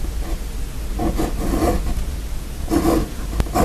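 Uni-ball fine-tip ink pen scratching across textured watercolour paper in several quick drawn strokes, with a couple of light ticks near the end as the pen touches down.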